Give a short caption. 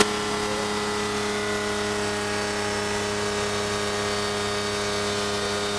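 Kitfox IV floatplane's Rotax engine and propeller running steadily at high power after a full-throttle takeoff, heard from inside the cockpit.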